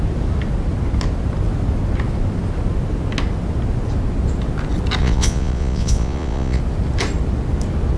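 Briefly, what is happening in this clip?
Irregular small clicks and taps as cut-out circle-sector pieces are picked off and set against a display board one at a time, a few sharper clicks among them. A steady low room noise runs underneath.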